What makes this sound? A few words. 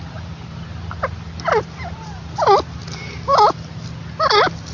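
francolin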